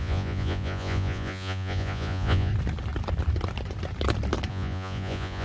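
Raindrops pattering irregularly on the nylon tent fly as a new wave of a thunderstorm arrives, over a low steady rumble.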